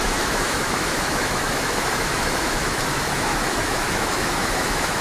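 Muddy floodwater rushing steadily down a rain-swollen ravine channel, a flash flood after heavy rain.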